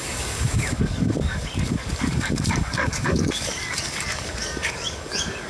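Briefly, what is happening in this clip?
Australian cattle dog giving a run of short, high yips and barks.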